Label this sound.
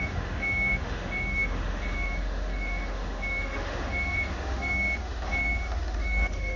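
reversing alarm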